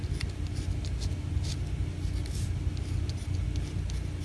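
Pencil writing on construction paper, a series of faint scratching strokes, over a steady low hum.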